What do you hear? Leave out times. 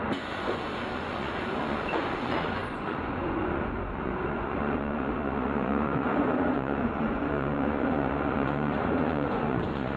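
Volvo B9 Salf articulated bus under way, heard from inside the passenger cabin: a steady drone of diesel engine and road noise.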